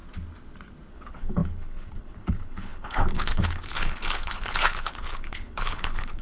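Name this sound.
card wrapper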